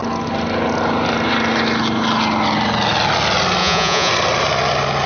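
Piston engine of a WWII propeller fighter running as the aircraft rolls past along the runway, its note falling steadily.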